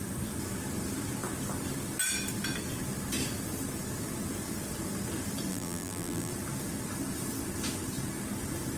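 A metal fork clinks sharply once against a plate a little over one and a half seconds in, with a lighter knock about a second later, over a steady room hum.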